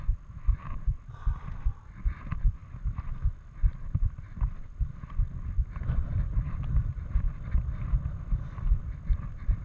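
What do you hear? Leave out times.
Dense, irregular low thumping and rubbing from a body-worn action camera jostled by its wearer's steps, with footsteps underneath.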